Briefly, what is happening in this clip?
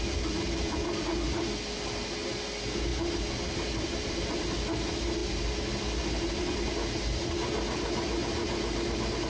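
Creality Ender 3 V3 KE 3D printer printing.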